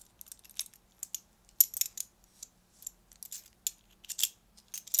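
A chunky metal chain choker's buckle and links being handled and fastened back on by hand: irregular light metallic clicks and clinks, with a sharper click about one and a half seconds in and a quick run of them near the end.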